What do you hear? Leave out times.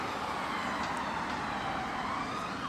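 Emergency vehicle siren in city traffic. It opens with a slow wail.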